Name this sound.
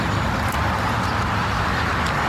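traffic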